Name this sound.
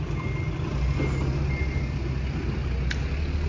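reversing vehicle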